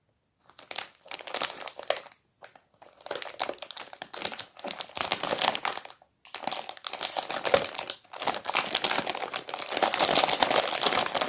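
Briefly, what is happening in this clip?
Plastic film wrapper of a packaged chocolate cake crinkling as it is handled and pulled open at its crimped end seal.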